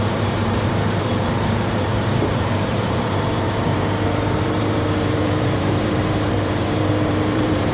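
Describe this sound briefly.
Wood-Mizer LT70 band sawmill running steadily, its engine holding an even, unbroken drone.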